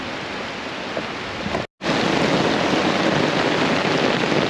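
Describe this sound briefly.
Heavy rain pouring down with a steady, dense hiss.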